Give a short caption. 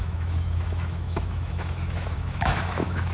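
A volleyball being hit in play: sharp smacks at irregular intervals, about seven in all.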